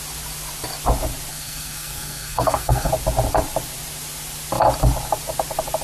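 Knocks and clicks of small model-kit parts and packaging being handled and set down on a work mat. About four and a half seconds in comes a loud click, then a short rapid rattle of small screws in their paper packet.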